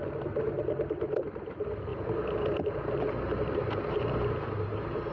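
Motorcycle engine running steadily while riding along, with a spell of rattling clatter between a half and one and a half seconds in as it rolls over a striped road hump.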